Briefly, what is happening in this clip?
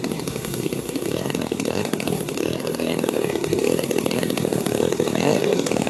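Engines of large radio-controlled model warbirds running on the ground.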